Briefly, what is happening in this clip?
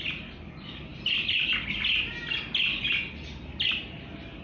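Budgerigars chattering and warbling: a continuous stream of quick, high chirps and twittering.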